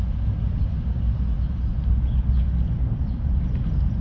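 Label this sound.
road traffic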